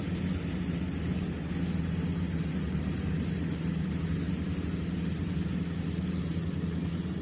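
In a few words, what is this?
combine harvester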